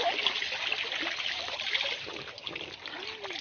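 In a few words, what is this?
laundry splashing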